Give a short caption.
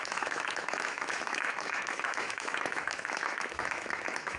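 Audience applause.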